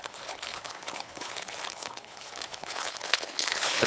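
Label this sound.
shirts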